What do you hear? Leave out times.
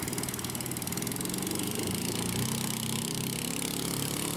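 A 6.5 hp clone engine, a single-cylinder four-stroke, running hard on a mini power boat, its pitch rising and falling as the throttle changes, over a hiss of water and spray.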